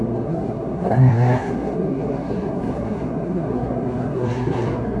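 A hand-twisted pineapple corer-slicer being screwed down into a pineapple, its blade cutting through the fruit, under a steady low hum. A short low-pitched sound comes about a second in.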